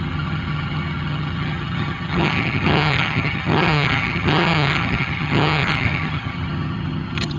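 Honda motorcycle engine running through a Delkevic slip-on silencer with the dB killer baffles fitted, a bit louder than standard. It idles, is blipped four times in quick succession, each rev rising and dropping back, then settles to idle again. A short click near the end.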